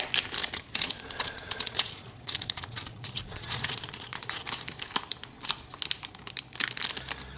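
Thin clear plastic bag crinkling as it is handled and opened, a dense run of irregular crackles.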